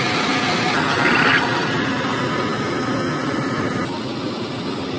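Miniature water pump driven by a small motor, running steadily while water pours from its outlet pipe and splashes into a small concrete tank. The sound turns duller and a little quieter about four seconds in.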